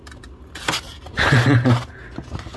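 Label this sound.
paper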